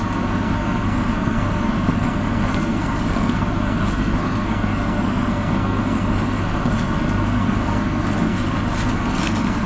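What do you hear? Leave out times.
A covered pot of sinigang simmering on a glass-top stove.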